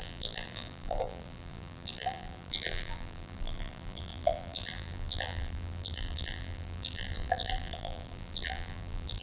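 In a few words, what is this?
mouse clicks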